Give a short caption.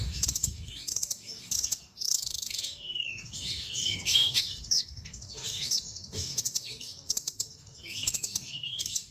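Blue nuthatch calling: a rapid, irregular string of sharp high chips and short rising-and-falling chirps.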